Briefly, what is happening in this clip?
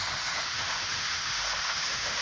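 A dense school of gulsha catfish feeding at the surface of a pond: a steady fizzing patter of many small splashes and pops.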